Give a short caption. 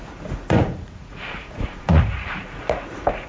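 Small sticky squishy toy balls (Globbles) thrown against a wall, each hitting with a dull thunk.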